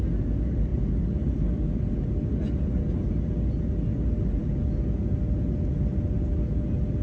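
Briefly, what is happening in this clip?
Steady cabin noise inside an Airbus A320neo airliner in flight: a loud, even, low rushing drone of airflow and engines, with a thin steady hum tone above it.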